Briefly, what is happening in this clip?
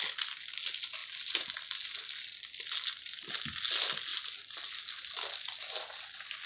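A litter of puppies scuffling on a blanket and tugging a plush shark toy: steady rustling and scratching of fabric, with scattered small knocks.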